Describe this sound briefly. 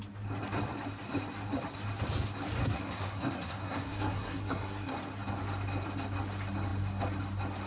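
Zanussi EW800 front-loading washing machine in its wash phase: the drum tumbles a load of darks in sudsy water, with a steady motor hum, sloshing and soft clunks of the laundry.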